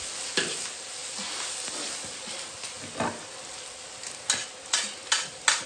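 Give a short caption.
Food sizzling in a hot pan as a stir-fry is stirred, close to cooked, with the spatula scraping and knocking against the pan.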